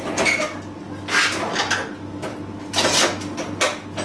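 A few short scrapes and knocks of metal parts being handled and shifted into place, about one a second, over a steady low hum.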